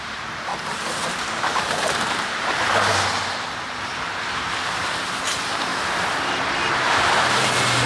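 Cars passing by: traffic noise swelling and fading several times and growing louder, with a low steady hum joining near the end.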